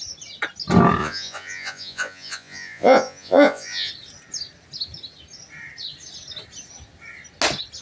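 Small birds chirping in scattered high notes throughout. A lower pitched call comes about half a second in, and the loudest sounds are two short, falling calls about half a second apart, a little past two and a half seconds in.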